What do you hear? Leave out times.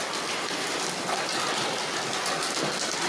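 Steady rain falling hard.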